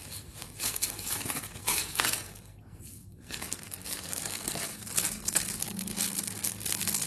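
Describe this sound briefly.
Crinkling and rustling of plastic wrapping and bubble wrap, with the rub of a polystyrene foam box, as a toy car is unpacked by hand.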